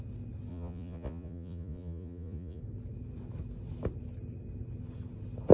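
A dog chewing and tugging at a fabric soccer-ball toy on carpet: soft scuffing with a few knocks, the loudest thump near the end, over a steady low hum.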